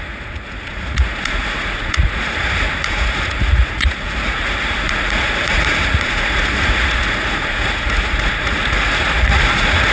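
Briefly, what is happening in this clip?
A jack jumper's ski sliding fast over snow, a steady rushing hiss with wind on the microphone.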